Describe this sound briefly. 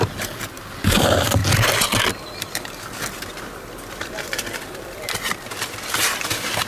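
Fig leaves rustling and brushing against the camera as it moves through the tree.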